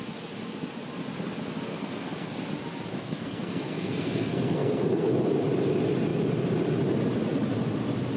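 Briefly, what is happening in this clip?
Automatic car wash machinery heard from inside the car.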